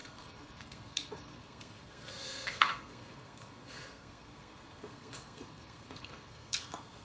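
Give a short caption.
Close-miked eating of snow crab and lobster meat: wet chewing, slurping and squelching, with small clicks and taps from the shells.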